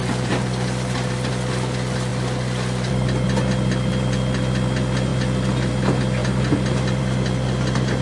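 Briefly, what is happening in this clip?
A vehicle engine running steadily at idle with a low, even hum and a light rapid ticking.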